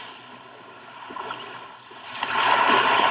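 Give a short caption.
Sea waves breaking and washing up a beach.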